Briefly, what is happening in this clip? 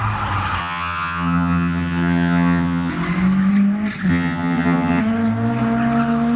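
Car engine revved hard through drifts.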